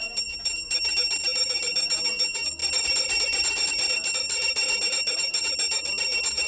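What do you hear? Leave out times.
Brass puja hand bell (ghanta) rung rapidly and without pause during the worship of the Shiva lingam, a constant bright ringing with several high tones held over the clatter of the clapper.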